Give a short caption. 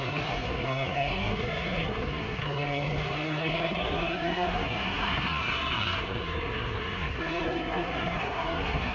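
Single-cylinder racing go-kart engine heard onboard, its pitch climbing as the kart accelerates and falling away when the driver lifts, again and again. The sound changes abruptly a few times where the footage is cut.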